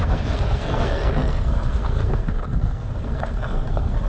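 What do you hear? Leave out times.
Wind buffeting the microphone.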